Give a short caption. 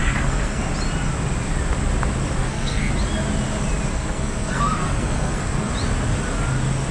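Outdoor ambience: a steady low hum with scattered faint, short high chirps dotted through it.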